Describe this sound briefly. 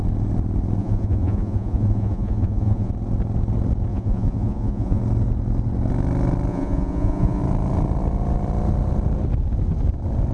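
Big Dog K9 chopper's V-twin engine heard from the saddle, running steadily at cruising speed.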